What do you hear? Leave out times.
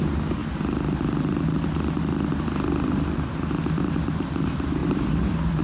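A cat purring steadily and close up, the purr swelling and easing in a slow rhythm with each breath in and out.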